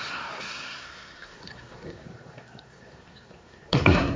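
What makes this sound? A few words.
butane torch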